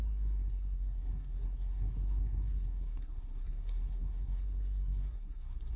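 Car engine idling steadily with a strong low hum, its idle just turned up during tuning; it eases off slightly near the end.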